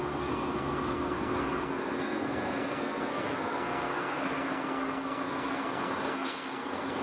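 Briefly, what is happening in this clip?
Budd Rail Diesel Cars pulling out of a station and passing close by, their underfloor diesel engines running with a steady note over the rumble of wheels on rail.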